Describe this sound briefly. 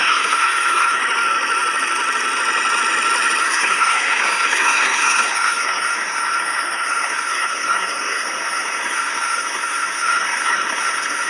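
Homemade wooden electric spinning wheel running as it spins sheep's wool into yarn: a steady whine from the motor and the fast-turning flyer and bobbin.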